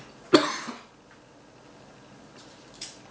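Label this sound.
cough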